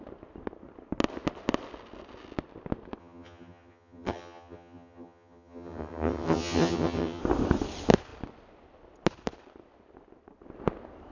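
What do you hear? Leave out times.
Fireworks going off over a town: many sharp bangs at irregular intervals, with several denser spells where the bangs and bursts run together.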